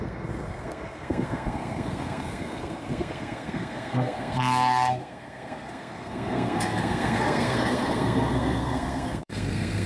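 Scania tanker truck's air horn: a short toot and then a louder blast of about half a second on one steady pitch. After it comes the truck's diesel engine passing close by, growing louder.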